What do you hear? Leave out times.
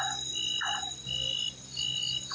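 Night chorus of frogs and insects.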